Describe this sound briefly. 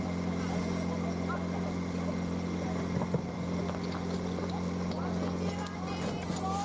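Portable fire-sport pump engine idling steadily.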